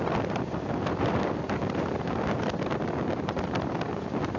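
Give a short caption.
Wind buffeting the microphone: a steady, loud rushing noise that does not let up.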